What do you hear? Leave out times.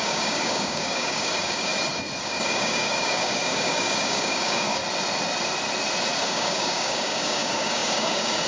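Boeing 737 MAX 8's CFM LEAP-1B turbofan engines running at taxi power close by: a steady jet whine over a broad rush of engine noise.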